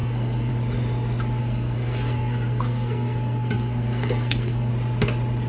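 Hands flipping raw chicken thighs on a ceramic platter: a few faint, soft clicks and wet slaps, scattered over a steady low hum.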